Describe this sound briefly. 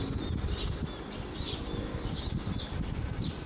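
A passenger train rolls away along the track with a low rumble and irregular knocks from its wheels, fading slowly.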